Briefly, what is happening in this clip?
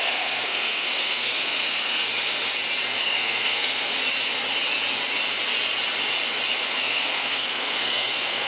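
Steady, loud running-machinery noise: a continuous high hiss with a few steady high-pitched whine tones, unchanging throughout.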